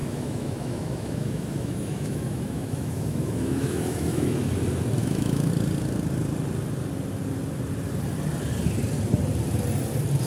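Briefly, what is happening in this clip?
Street traffic: motor scooters and other small vehicles running past, a steady engine rumble with no single loud event standing out.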